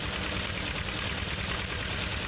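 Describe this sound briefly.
John Deere tractor engine running steadily under load while pulling a mounted plough, its exhaust firing in a rapid, even beat.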